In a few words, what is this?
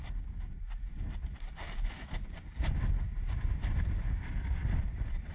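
wind noise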